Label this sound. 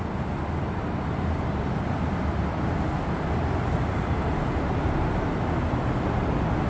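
city traffic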